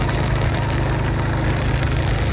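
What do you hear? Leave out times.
Suzuki GS150 motorcycle's single-cylinder four-stroke engine running while riding, under a steady rush of wind noise. Vehicle horns toot a few times.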